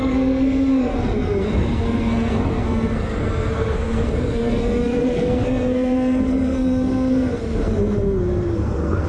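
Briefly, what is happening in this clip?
Onboard sound of a 125cc two-stroke TAG racing kart engine at full throttle, its pitch climbing steadily.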